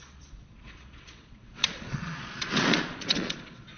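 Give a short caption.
A few sharp metallic clicks and knocks of a hand wrench being worked on the pump-injector clamp bolts of a TDI cylinder head.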